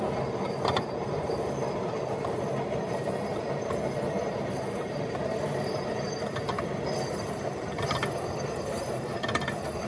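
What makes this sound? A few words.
machine tool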